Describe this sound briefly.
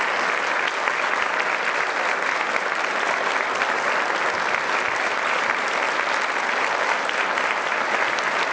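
Concert audience applauding steadily after a choral performance.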